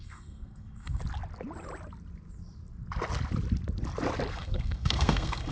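A hooked perch splashing and thrashing at the water's surface beside the kayak as it is brought to the landing net. The splashing grows louder about three seconds in, with water sloshing against the hull.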